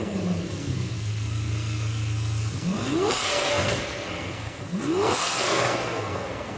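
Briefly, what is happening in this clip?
Lamborghini Aventador SV's V12 running through an Armytrix titanium valvetronic exhaust.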